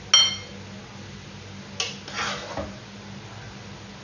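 Metal ladle clinking and scraping while serving stir-fried long beans onto a plate: one sharp ringing clink just after the start, then a second clink and a short scrape about two seconds in, over a steady low hum.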